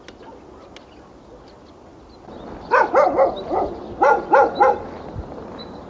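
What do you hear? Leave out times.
A dog barking.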